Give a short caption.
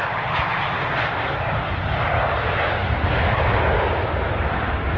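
A jet aircraft passes close by with loud engine noise.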